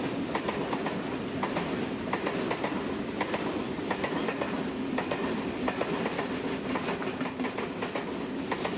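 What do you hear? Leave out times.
A Renfe train rolling past at steady speed, its wheels clicking rapidly and evenly over the rail joints above a steady running rumble.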